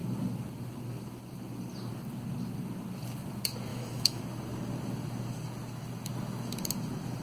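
A steady low room hum with a few faint, sharp clicks as small metal needle-nose pliers and beads are handled. Two clicks come close together near the middle, and a few softer ones come toward the end.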